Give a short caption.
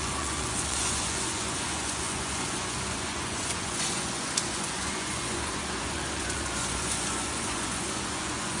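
Commercial gas yakitori grill running steadily, its burners giving a constant rush and hiss, with skewered chicken sizzling over the heat. A few sharp clicks stand out.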